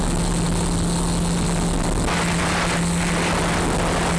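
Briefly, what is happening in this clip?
XLPower 520 RC helicopter in flight, heard from a camera mounted on the helicopter itself: a loud, steady drone of the rotor head and drive with a high whine over it, the audio harsh and distorted.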